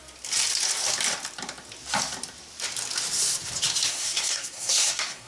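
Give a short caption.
A padded bubble mailer and a plastic zip-lock bag being handled, crinkling and rustling in irregular bursts.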